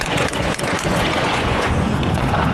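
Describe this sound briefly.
Ice skate blades scraping and carving on rink ice close to a body-worn microphone.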